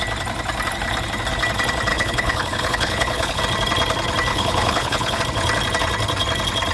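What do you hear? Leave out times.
Motor-driven Hobbies fret saw running, its blade arm reciprocating with a rapid sewing-machine-like clatter and a steady high whine.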